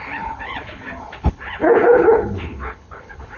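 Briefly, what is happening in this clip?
Newborn pug puppies crying and whimpering.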